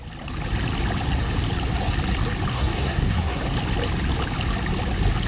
Sound effects > Natural elements and explosions
Nescopeck State Park
Stream, Water, Field-Recording